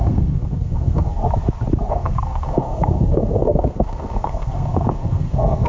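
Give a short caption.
River current heard underwater: a steady, muffled low rumble with gurgling and scattered small clicks and knocks.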